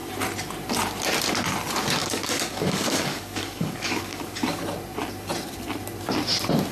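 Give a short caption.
A crinkly packet being handled and torn open, and a wooden spoon stirring and knocking in an enamel saucepan.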